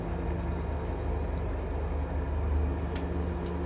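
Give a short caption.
Scania N230UD double-decker bus's five-cylinder diesel engine and drivetrain running as the bus drives, heard from inside the passenger saloon over road noise.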